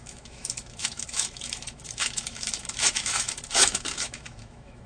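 Foil wrapper of a trading-card pack being torn open by hand: a run of crinkling and ripping for about four seconds, loudest about four seconds in.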